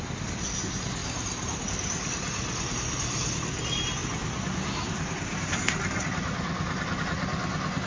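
A motor vehicle's engine running steadily at low speed, a low rumble with road and traffic noise around it.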